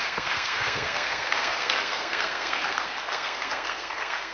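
Congregation applauding: dense, steady clapping that eases off slightly near the end.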